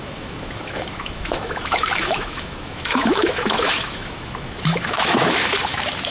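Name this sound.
fish splashing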